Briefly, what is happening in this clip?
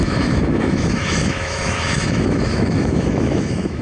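New Holland T7070 tractor's six-cylinder diesel engine running steadily under load while pulling a plough through the soil. It is heard in four separate stretches, each fading in and out, cut apart by brief silences.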